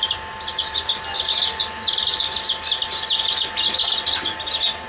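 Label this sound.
chick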